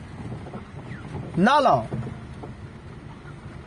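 Steady low rumble of a car's engine and tyres heard from inside the cabin while driving slowly on a rough dirt track. A short voiced exclamation rises and falls about halfway through.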